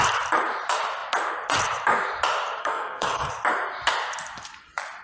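Table tennis rally: the ball clicking sharply off the rubber-faced paddles and the table, about two to three clicks a second with echo from the hall, thinning out near the end.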